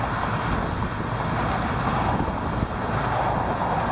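Steady noise of road traffic crossing the bridge, mixed with wind on the microphone.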